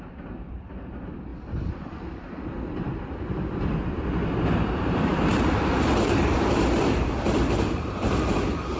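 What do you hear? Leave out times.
Kintetsu Minami-Osaka Line electric train approaching and passing.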